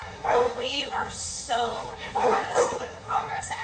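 A German Shepherd whining and yipping in greeting, the calls sliding up and down in pitch, mixed with a woman's voice.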